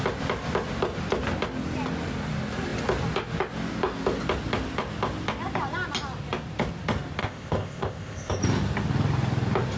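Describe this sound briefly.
Cleaver chopping cooked meat on a thick wooden chopping block.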